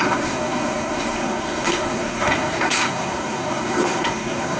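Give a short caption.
A few light clicks and knocks of hands handling things on a wooden cutting board.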